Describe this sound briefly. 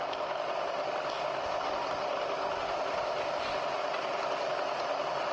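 Bridgeport variable-speed-head vertical milling machine running steadily in high range, its spindle turning with the power quill feed engaged and carrying the quill down. A few faint ticks sound over the steady whir.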